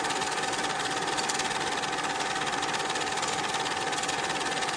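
Steady mechanical whir and hiss with a constant high-pitched hum, unchanging throughout; no crowd or game sound.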